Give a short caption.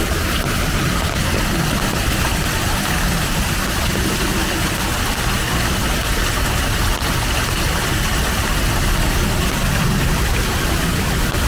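Steady rain, with many drops ticking sharply at irregular moments over a constant hiss.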